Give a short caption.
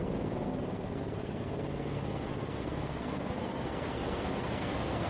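Steady rush of a fast-flowing mountain river over rocks, a constant loud hiss of water, with some wind on the microphone.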